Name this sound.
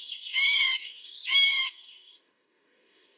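woodpecker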